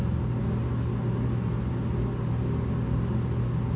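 Steady low hum with a faint, even hiss behind it, unchanging throughout: background noise with no distinct events.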